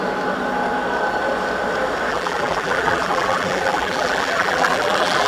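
HO-scale model train running along the track, heard from a camera riding on it: a steady rolling noise of the wheels on the rails, with a faint high whine during the first half, growing slightly louder toward the end.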